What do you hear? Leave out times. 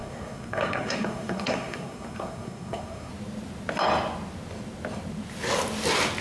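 Irregular metallic clicks, clinks and knocks as a motorcycle front brake caliper is handled, slid over the brake disc and worked on with a small tool.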